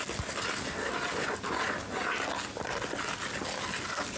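A wooden spoon stirring thick, stiffening playdough mixture in a plastic bowl: faint squelching and scraping, with a couple of sharp knocks of the spoon against the bowl.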